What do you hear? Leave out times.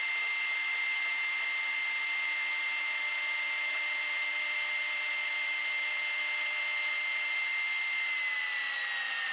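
CNC router spindle (1.7 kW, 18,000 rpm) whining steadily as its 8 mm cutter mills a circular cut through PVC sheet.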